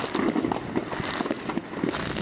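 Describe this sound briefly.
Many fireworks going off at once: rockets bursting and firecrackers banging in rapid, overlapping succession, with no let-up.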